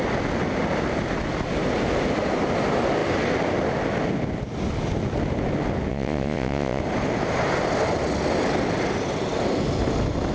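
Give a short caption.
Wind rushing over the microphone of a passenger on a moving motorcycle, with the bike's engine running steadily underneath at road speed.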